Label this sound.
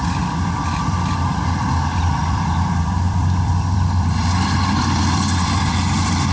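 combine harvester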